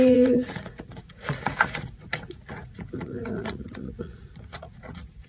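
Paper cash envelopes flipped through by hand in a plastic box: a run of light rustles and small ticks. A short held vocal sound opens it and is the loudest part.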